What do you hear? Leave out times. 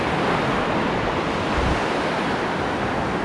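Ocean surf washing in over the sand of the shallows, a steady rush of water.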